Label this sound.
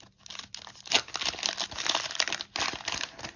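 paper wrapper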